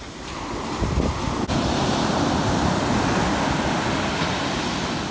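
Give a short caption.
Rough, storm-driven surf breaking and rushing up the sand, with wind buffeting the microphone.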